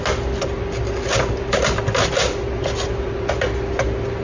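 Half an onion being slid across a plastic mandoline slicer's blade: short crisp cutting strokes and clacks in irregular clusters, over a faint steady hum.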